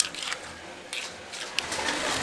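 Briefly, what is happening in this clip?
Kitchen work at a food stall: utensils and containers clinking and knocking in sharp, scattered clicks.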